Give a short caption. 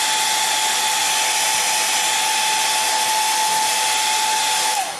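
Handheld hair dryer blowing a steady rush of air with a steady motor whine.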